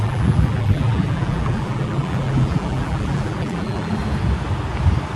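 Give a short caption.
A low, uneven rumble that holds throughout, with no speech over it.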